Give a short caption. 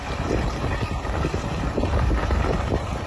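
Wind on the microphone and a heavy mechanical rumble as a mobile truck crane lifts a fishing boat.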